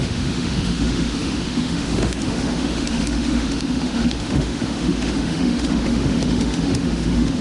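Heavy rain pelting an action camera's housing, with many sharp clicks of single drops striking it, over a steady low rumble.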